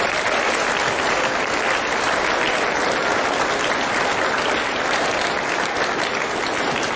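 A large audience applauding steadily, the clapping of many hands blending together.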